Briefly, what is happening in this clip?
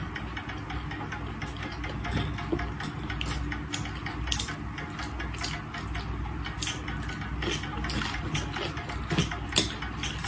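Close-up eating sounds: chewing and wet mouth sounds from fishballs and fried potatoes, with many sharp clicks of a metal fork against the bowl.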